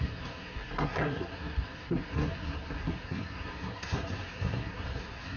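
Cardboard box being opened by hand: cardboard flaps and inserts sliding and scraping, with a few short knocks and rustles.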